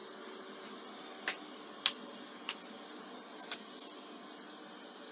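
Household water pump running with a steady hum while water is being drawn in the house. A few light clicks and a short hiss come about one and a half to three and a half seconds in.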